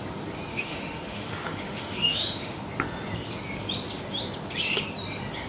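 Birds chirping: scattered short, high calls over a faint steady hiss of background ambience.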